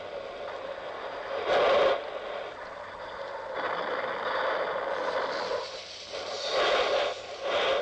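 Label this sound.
fireworks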